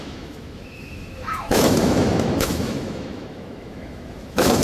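Aerial fireworks bursting overhead: a sharp bang about one and a half seconds in, another about a second later, and a third near the end made of several quick pops. Each bang trails off in a rolling echo.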